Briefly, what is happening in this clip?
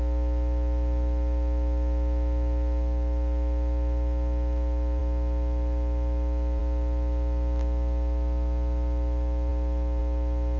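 Steady low electrical mains hum, with fainter steady higher tones above it and nothing else.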